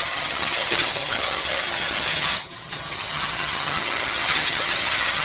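Prewar Lionel O gauge tinplate toy train running on three-rail metal track: a steady whirring rattle of its mechanism and wheels, dipping briefly a little before the middle.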